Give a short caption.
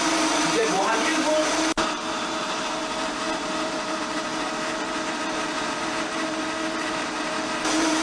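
Vacuum blender's motor running at high speed, blending fruit into juice with a steady, even whine.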